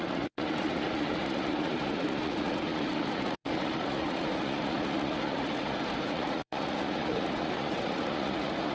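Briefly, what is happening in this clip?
Amphibian jet's engine running steadily and driving its large air propeller: a loud, steady drone with a low hum.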